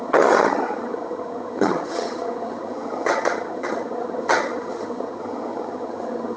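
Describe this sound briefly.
Wooden rolling pin and a ball of chilled shortbread dough knocking and rolling on a floured stainless-steel counter: a handful of separate knocks.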